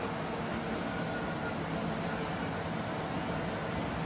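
GD4240/50 metal band saw running and cutting through an aluminium–steel bimetal block: a steady mechanical running noise with a faint low hum.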